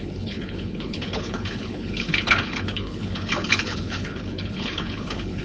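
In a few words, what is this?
ice cubes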